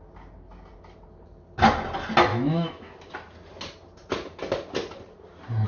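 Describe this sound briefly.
Hands handling a plastic baseboard-heater thermostat and its wires at a wall electrical box: scattered clicks, rattles and scrapes of plastic and wire.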